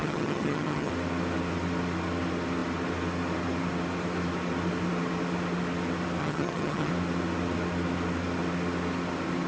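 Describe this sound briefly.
Steady background hum with a hiss beneath it: several low tones held without change throughout.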